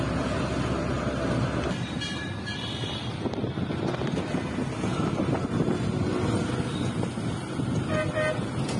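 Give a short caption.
Auto-rickshaw engine running as it drives through street traffic, heard from inside the open cab.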